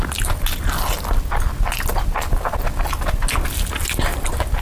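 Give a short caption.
Close-miked eating sounds: chewing and mouth clicks as biryani is eaten by hand, in a dense, irregular stream of small sharp clicks over a low steady hum.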